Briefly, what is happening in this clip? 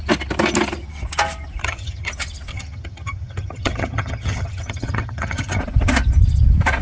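OOX metal folding griddle stand being taken down: sharp clicks and knocks of its legs and shelf panels folding and latching.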